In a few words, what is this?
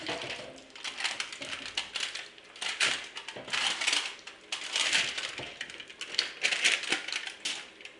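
foil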